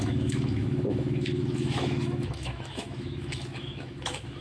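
Eating by hand from a steel plate: chewing and fingers squishing rice and curry, with a few sharp clicks. A low steady mechanical hum sits underneath and fades about halfway through.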